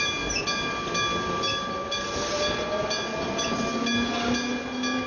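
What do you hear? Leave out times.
Kyosan electric bell at a Japanese level crossing ringing in steady, even strokes.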